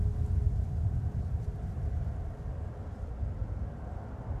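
Distant low rumble of an Airbus A340-500's four Rolls-Royce Trent 500 jet engines at low power as the airliner taxis, with a faint steady engine tone over it.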